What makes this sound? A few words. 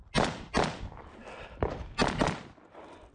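rifle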